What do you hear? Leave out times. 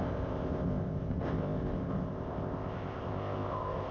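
Freefall wind rushing over the camera microphone in a tandem skydive: a loud, steady roar of buffeting air, with a few faint wavering whistles through it.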